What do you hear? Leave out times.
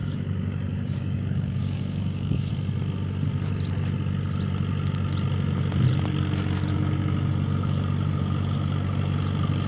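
Hanomag tractor's diesel engine running steadily under load as it pulls a hay mower through the field.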